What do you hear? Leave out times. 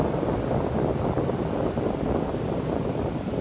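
Wind buffeting the microphone over the steady rush of ocean surf breaking on a flat beach.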